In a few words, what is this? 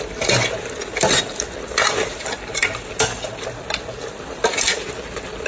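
ladle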